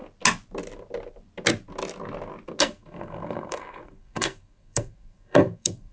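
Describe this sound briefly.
Small magnetic balls clicking and snapping together as strips and blocks are pressed into place, with short sliding and scraping sounds between the clicks.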